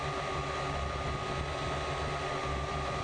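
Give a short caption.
Multirotor drone's motors and propellers heard from its onboard camera: a steady high whine that wavers slightly in pitch, over a low rushing rumble.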